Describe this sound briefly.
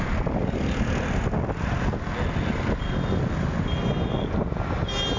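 Steady rumble of road traffic heard from a moving vehicle: engine and road noise with trucks and a bus nearby.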